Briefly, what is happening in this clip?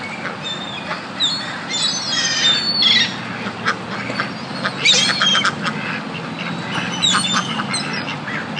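A flock of ducks and other waterbirds calling.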